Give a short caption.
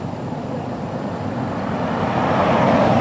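Motor vehicles passing on the road.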